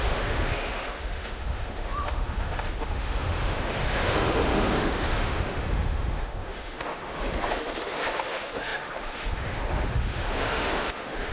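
Small surf breaking and washing up a sandy beach, swelling louder twice, about four seconds in and near the end, with wind rumbling on the microphone.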